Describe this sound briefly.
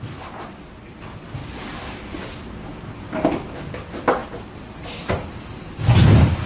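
Square wooden floor panels being set down and pressed into place by hand: irregular knocks and taps.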